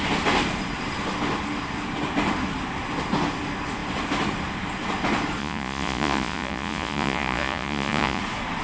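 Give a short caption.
A JR Central 313 series electric train running at speed, heard from inside the passenger car. The wheels make a steady rumble on the rail under a low hum, with a sharp wheel clack now and then.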